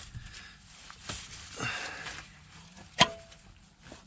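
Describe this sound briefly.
Manual transmission being slid back off the engine on a transmission jack.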